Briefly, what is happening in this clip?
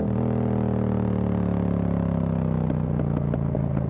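2023 Yamaha XSR700's 689 cc parallel-twin engine through an Akrapovic carbon full exhaust system with the dB killer removed, at low revs as the bike slows.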